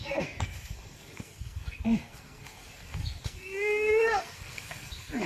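A goat bleats once, about three and a half seconds in, for about a second, with a steady wavering pitch. Around it are quieter rustles and knocks of a dry straw bundle being lifted and handled.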